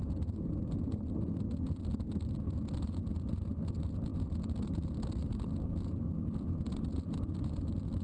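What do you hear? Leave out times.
Steady low rumble of wind buffeting an action camera's microphone, mixed with tyre noise from a mountain bike rolling over a dirt road.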